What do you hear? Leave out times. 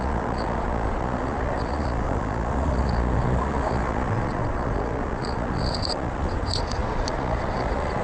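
City street traffic.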